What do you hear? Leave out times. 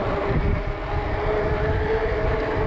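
Wind buffeting an action camera's microphone while riding a mountain bike, a constant low rumble.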